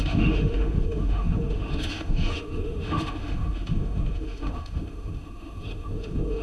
contact mic recording of a water trough on the South Dorset Ridgeway. SDRLP project supported by HLF and Dorset AONB.
Dorset, UK, August 2014